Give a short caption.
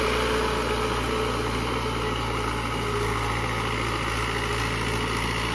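Mahindra tractor on steel cage wheels.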